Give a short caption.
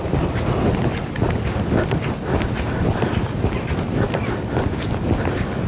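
Footsteps walking on a tarmac lane over steady outdoor background noise.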